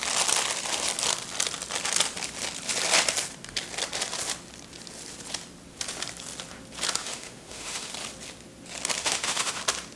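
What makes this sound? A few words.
plastic wrap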